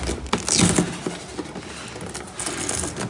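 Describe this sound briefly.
Handling noise at a twin-tub washing machine: plastic sheeting crinkling and rustling, with several knocks of plastic parts against the machine's plastic body.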